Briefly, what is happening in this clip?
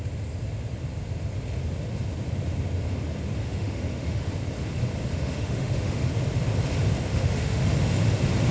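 Diesel locomotive hauling a freight train approaches, its engine and wheels growing steadily louder.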